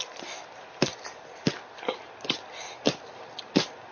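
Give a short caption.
Close-up eating sounds: fingers squishing rice into wet paneer curry, and open-mouthed chewing with lip smacks, as many short, irregular clicks.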